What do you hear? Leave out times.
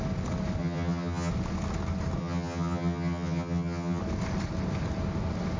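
Cabin noise of a Boeing 777-300ER on final approach and touchdown: a steady low rumble of airflow and its GE90 engines, heard from a seat over the wing.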